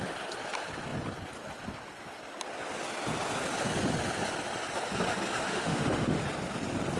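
Wind gusting on the microphone in uneven low rumbles, over a steady wash of sea and waves.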